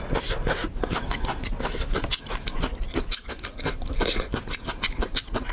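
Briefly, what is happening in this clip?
Close-miked chewing and mouth sounds of someone eating chili-coated strips of food: a dense, irregular run of wet clicks and crunches.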